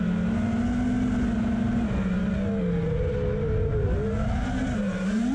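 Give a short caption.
FPV quadcopter's motors and propellers buzzing, the pitch rising and falling with the throttle.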